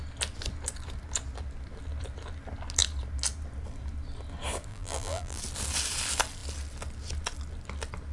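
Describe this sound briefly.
Close-miked chewing and crunching of cold liangpi noodles with shredded cucumber.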